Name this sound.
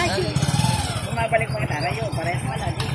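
motorcycle engine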